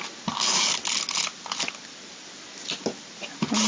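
Hand-held adhesive tape runner rolled over cardstock: a soft rasping run about half a second in and another just before the end, with a few light clicks of paper and the dispenser being handled.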